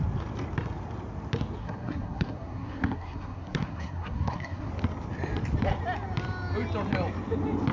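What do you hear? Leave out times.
Basketball being dribbled on an asphalt lot.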